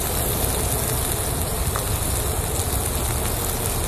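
Campfire embers under a cooking grill giving a quiet, steady hiss, with a faint crackle about two seconds in.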